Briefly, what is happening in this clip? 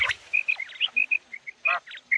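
Common quail calling: rapid runs of short, high chirping notes, broken by louder, harsher calls, the 'kirak' sound used by quail keepers and hunters.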